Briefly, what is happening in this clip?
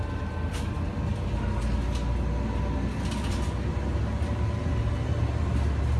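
Mercedes-Benz O 405 NH bus heard from inside the cabin while driving: its Mercedes M 447 hG CNG engine and ZF Ecomat automatic gearbox give a steady drone with a faint whine, with a few rattling clicks.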